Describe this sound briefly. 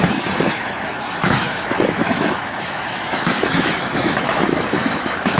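Gunfire in the field: many sharp cracks in quick succession over a noisy background.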